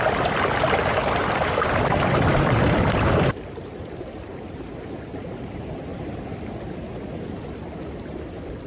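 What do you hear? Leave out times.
Stream water running and splashing steadily over rocks into a pool at the head of a small waterfall.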